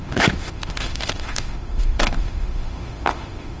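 A few sharp knocks, the loudest about half a second in and others near two and three seconds, over a low background.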